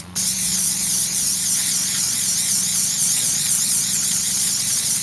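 Aerosol spray adhesive hissing from the can: a brief burst at the start, then one long continuous spray.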